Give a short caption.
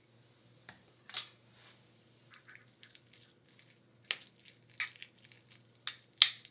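Metal spoon stirring a mayonnaise mixture in a small ceramic cup: scattered light clicks and scrapes of the spoon against the cup.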